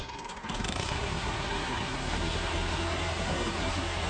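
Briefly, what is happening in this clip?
Tractor's diesel engine idling with a slow, regular thump.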